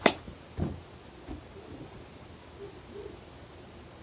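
A sharp click just after the start and a soft thud just under a second in, light impacts of small objects landing. After that only faint room sound.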